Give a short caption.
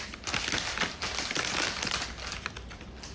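Thin plastic wrapping crinkling and crackling as it is handled in the hands, in quick irregular rustles.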